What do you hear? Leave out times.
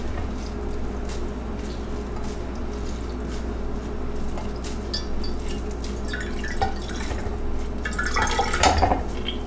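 Black bean dye dripping and trickling from a freshly squeezed, wet skein of yarn back into a glass jar, in scattered drips and small splashes.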